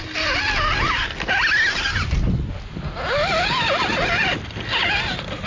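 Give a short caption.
Electric RC rock crawler's motor and gear drivetrain whining in short throttle bursts, the pitch rising and falling as the car crawls over rough ground.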